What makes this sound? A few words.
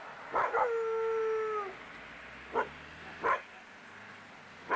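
dog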